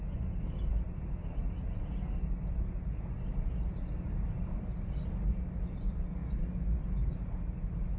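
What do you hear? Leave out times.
Car driving at highway speed, heard from inside the cabin: a steady low rumble of engine, tyres and wind.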